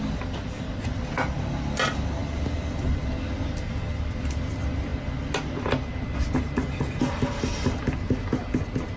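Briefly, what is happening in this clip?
Hand screwdriver driving in the screws that hold the new cleaning blade on a Ricoh MP 401/402 drum unit.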